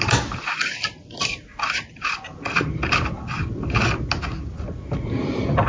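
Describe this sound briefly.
Small metal clicks, taps and scrapes of a rear sight being taken off and fitted on the top rail of a Kel-Tec KSG shotgun.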